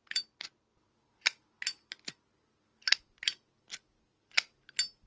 Sound effects > Other mechanisms, engines, machines
Lighter Zippo
opening and striking a classic zippo lighter
click, lighter, spark, cigarette, metallic, ignition, flame, zippo, smoking